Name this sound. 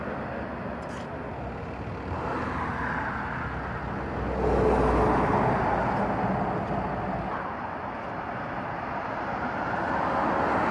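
road traffic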